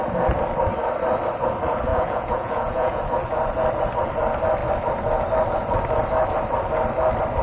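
HO scale model train running steadily along the track, heard up close from a camera riding on it: a constant mechanical hum with a steady whine and rumble.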